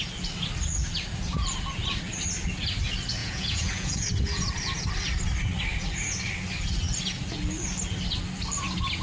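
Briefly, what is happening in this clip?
Birds chirping in quick, high, downward-sweeping notes, repeated again and again over a steady low rumble.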